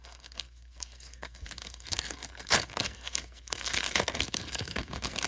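Foil wrapper of a Panini Phoenix basketball card pack crinkling in the hands and being torn open, the crackling building about one and a half seconds in and staying loud to the end.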